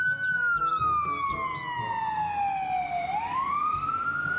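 Ambulance siren wailing: the tone holds high, falls slowly over about three seconds, then rises again near the end.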